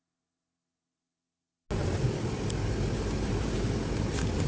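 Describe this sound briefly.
Steady low rumble of engine and road noise from inside a moving bus.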